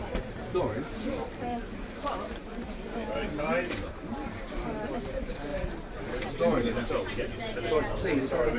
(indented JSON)
{
  "title": "Jacksons of Reading, Jacksons Corner, Reading, UK - Entering the auction at Jackson's of Reading, and attempting to pick up a bidding card",
  "date": "2014-01-04 10:05:00",
  "description": "Jacksons of Reading was a family-owned department store in Reading opened in 1875 by Edward Jackson. The store was kept in the family, and traded goods to the public until December 2013. After its closure, in January 2014, all of the old shop fittings and fixtures were offered up for sale by public auction. This is the sound of me entering the auction from King's Walk, going into the labyrinthine system of rooms; and fighting my way to the offices to pick up my bidding card. You can get some sense of the numbers of people who turned up for the auction, in the level of chatter! Recorded on sound professional binaural microphones, stealthily worn in the crowd to document this momentous, collective experience of huge change and loss in the locality. This was recorded at the start of the auction, and various recordings follow in a sequence, documenting some of the historic moments that occurred while I was there, hoping to secure lots 74 and 75 (which I did not do!)",
  "latitude": "51.46",
  "longitude": "-0.97",
  "altitude": "45",
  "timezone": "Europe/London"
}